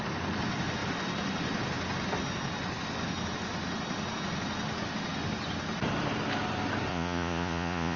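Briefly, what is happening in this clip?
Steady rumbling background noise of road traffic.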